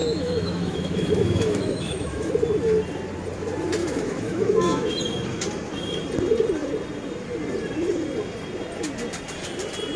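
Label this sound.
pigeon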